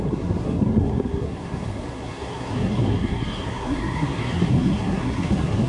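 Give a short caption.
Boeing 777 freighter's GE90 turbofans running at taxi power, a steady low rumble with wind buffeting the microphone.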